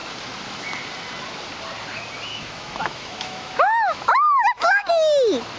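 Low outdoor noise haze, a single short click of a putter striking a mini-golf ball about two and a half seconds in, then loud, high, wordless vocal cries in the last two seconds, each rising and falling in pitch.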